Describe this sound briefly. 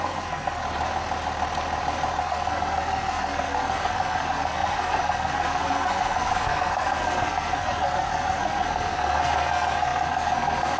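Tractor diesel engine running steadily while its hydraulics lift and tip the high-dump grain hopper for side unloading, with a steady mid-pitched whine over the engine.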